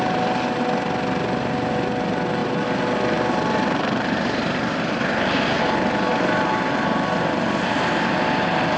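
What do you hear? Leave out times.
Airbus AS365 N3 Dauphin twin-turboshaft helicopter running steadily, its turbines and rotors giving a constant whine over a heavy rushing noise.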